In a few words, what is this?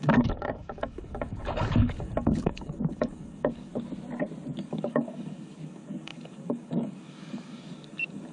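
kayak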